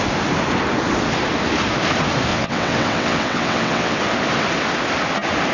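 Small waves breaking and washing up a sandy beach close by: a steady, even rush of surf.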